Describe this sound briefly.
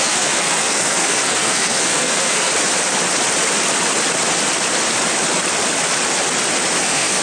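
Rain-swollen floodwater pouring over small waterfalls and rushing down a rocky ravine bed: a steady, loud rush of water.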